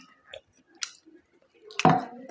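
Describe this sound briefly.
People eating steamed momo dumplings and drinking water: quiet chewing and sipping, broken by scattered short clicks and knocks.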